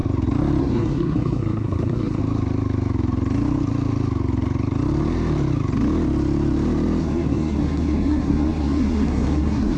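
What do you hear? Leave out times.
Yamaha YFZ450 sport ATV's single-cylinder four-stroke engine running loud as it is ridden, its pitch rising and falling over and over as the throttle is opened and closed.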